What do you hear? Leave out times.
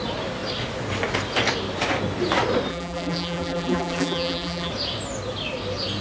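Small birds chirping and twittering, many short repeated calls throughout.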